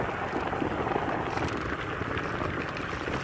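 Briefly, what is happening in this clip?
Steady wind rush and road noise of travelling along an asphalt road.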